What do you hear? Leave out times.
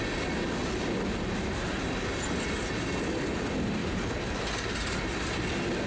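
Hopper cars of a loaded coal train rolling steadily past close by: continuous noise of steel wheels on rail, with a faint thin squeal from the wheels.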